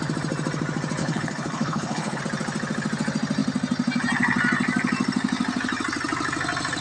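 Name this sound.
tractor engine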